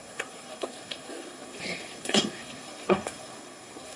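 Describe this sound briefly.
Eating at a table: quiet chewing and small clicks of metal chopsticks against ceramic dishes.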